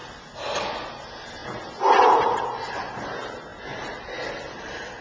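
A man breathing hard, catching his breath after an all-out bout of running in place, with a breath about every second and the loudest one about two seconds in.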